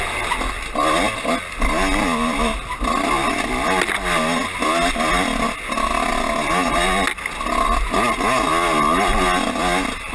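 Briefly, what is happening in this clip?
Dirt bike engine revving up and down over and over as the rider throttles on and off.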